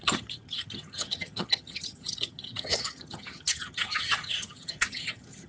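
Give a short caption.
Close-miked wet chewing and slurping of pork noodle soup: rapid irregular mouth clicks and smacks.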